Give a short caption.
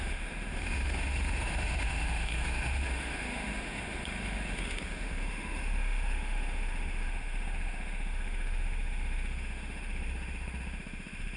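Go-kart running on track, its engine pitch rising and falling repeatedly as it speeds up and slows through the corners, over a heavy low rumble.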